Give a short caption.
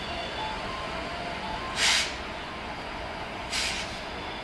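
WAP-4E electric locomotive running as it pulls a passenger train slowly out of the station, a steady rumble. Two short bursts of air hiss come through.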